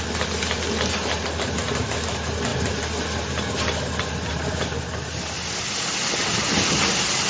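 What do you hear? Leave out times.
Concrete-pouring machinery on a building site: a steady engine hum.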